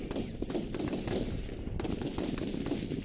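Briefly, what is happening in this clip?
A fireworks display: crackling shell bursts and bangs going off in rapid, continuous volleys, like machine-gun fire.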